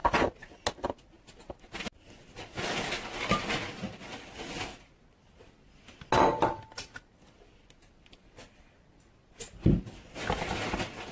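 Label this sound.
food chopper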